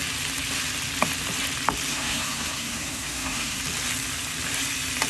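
Stir-fry of chicken, potatoes and napa cabbage sizzling steadily in a nonstick frying pan as a wooden spatula turns it, with a few sharp knocks of the spatula against the pan.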